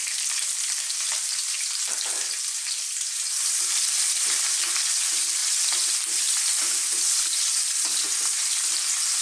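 Sliced onion and garlic sizzling steadily in hot oil in a wok, stirred with a wooden spatula that scrapes and knocks against the pan many times.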